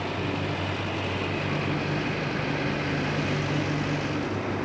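Automatic tunnel car wash heard from inside the car's cabin: water spray and foam pelting the windshield and body in a steady, storm-like hiss, over a steady low machine hum.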